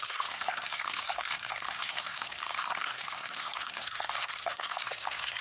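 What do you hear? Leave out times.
A small stream running steadily, with a close, even trickling and babbling of water.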